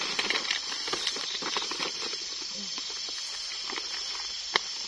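Plastic sack rustling and crinkling as it is handled, a dense run of crackles in the first couple of seconds thinning out later, with one sharp click near the end. Insects chirring steadily behind.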